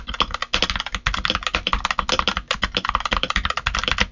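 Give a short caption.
Continuous fast typing on a Redragon K530 Pro mechanical keyboard fitted with lubed Redragon Brown tactile switches, switch pads and the Tempest mod, under OEM-profile doubleshot shine-through ABS keycaps: a dense, even stream of muted key clacks.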